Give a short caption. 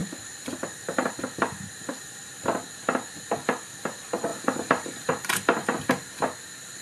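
Irregular knocks, clicks and rubbing of whole cucumbers being packed and wedged tightly into a jar by hand.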